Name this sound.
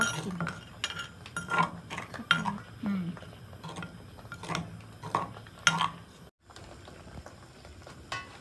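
mortar and pestle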